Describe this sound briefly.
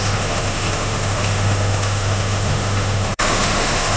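Shredded cabbage, onion and capsicum sizzling steadily in oil in a kadhai, over a low steady hum.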